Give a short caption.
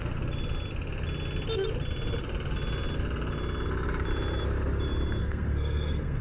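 Motorcycle running steadily on the move, a low engine rumble with road and wind noise.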